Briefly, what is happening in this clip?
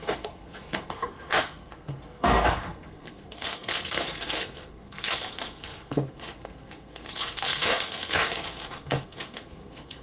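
Foil trading-card pack wrappers being torn open and crinkled, with cards clicking and tapping as they are handled, and several longer crinkling stretches.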